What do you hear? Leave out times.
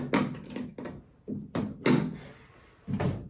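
Sharp metallic clicks and knocks, about ten in all, as the latches on the folded-flat aluminum Impact dog crate are clipped back on and its panels knock together.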